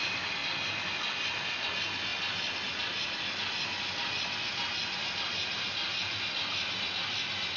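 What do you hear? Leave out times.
Märklin model freight train running on metal track.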